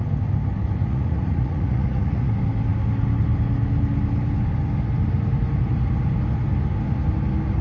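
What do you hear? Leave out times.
Rába Premier 091 city bus heard from inside: a quick series of door-warning beeps and a hiss of air.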